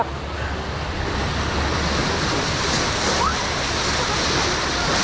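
Rushing whitewater of a river-rapids ride channel churning around a raft, a steady rush of water heard from aboard, close to a GoPro's microphone.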